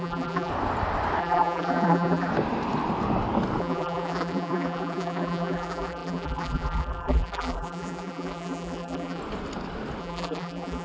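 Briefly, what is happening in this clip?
Street noise from a moving bicycle, with steady tyre and wind noise.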